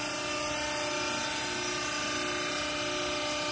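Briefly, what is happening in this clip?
Vertical hydraulic baler's power unit running: a steady motor-and-pump hum, with a few knocks.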